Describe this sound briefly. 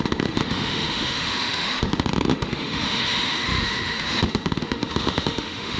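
Mascletà firecrackers going off in a dense, rapid crackling barrage that starts suddenly.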